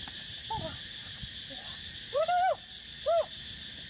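A few short rising-and-falling animal cries, the longest about two and a half seconds in, over a steady high-pitched insect drone.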